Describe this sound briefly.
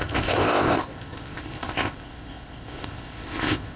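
Fabric backpack being handled.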